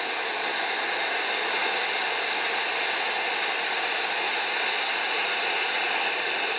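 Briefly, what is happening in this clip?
Plasma cutter cutting steel plate to enlarge a hole. After a steady hum, the torch gives three short hisses.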